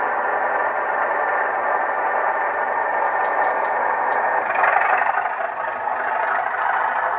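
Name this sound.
model locomotive sound decoder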